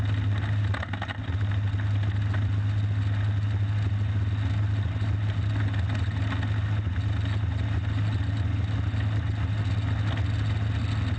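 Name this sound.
go-kart engine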